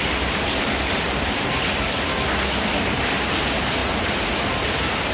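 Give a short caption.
Heavy rain pouring down in a dense, steady hiss.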